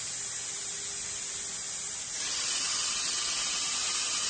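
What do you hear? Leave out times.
Belt grinder with a 40-grit ceramic belt grinding a piece of 316 stainless steel: a steady, high-pitched hiss of abrasive on metal.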